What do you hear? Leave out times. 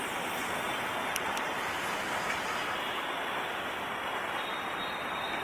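Broad-gauge passenger coaches rolling away on the rails, a steady rumble of wheels on track that fades slightly as the train recedes.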